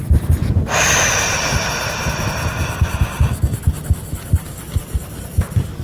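Pencil writing on paper, with light scratching and many small soft knocks. About half a second in, a breathy hiss starts sharply and fades away over about three seconds.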